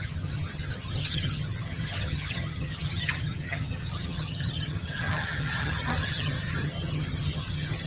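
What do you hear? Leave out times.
Birds calling now and then with short falling chirps, over a steady low rumble and a thin, steady high-pitched tone.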